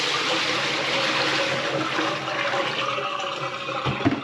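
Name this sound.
sink water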